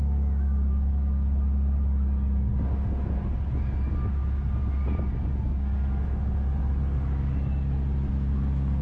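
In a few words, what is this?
vehicle engine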